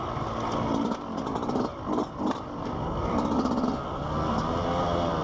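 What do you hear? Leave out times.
Yamaha YZ125 125 cc single-cylinder two-stroke dirt bike engine revving up and down under varying throttle as it is ridden, with a few brief dips off the throttle, along with rattle from the bike over rough ground.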